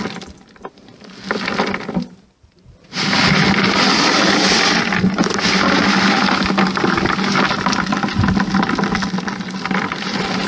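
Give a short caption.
Clay-soil seed balls tumbling inside the rotating plastic container of a manual seed ball mixer: a dense patter of small knocks and crumbling.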